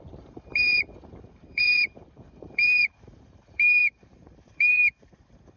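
High, steady-pitched sound signal: five short blasts about a second apart, then a long blast starting near the end, the countdown-then-go pattern used to signal a sailing start. Low water and wind noise underneath.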